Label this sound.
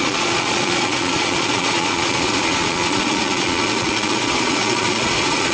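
band sawmill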